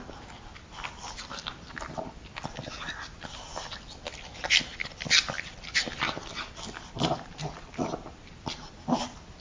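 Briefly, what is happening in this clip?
Miniature pinscher chewing and crunching pieces of apple: irregular wet crunches and clicks of the teeth, with the dog sniffing about the plate and towel for more.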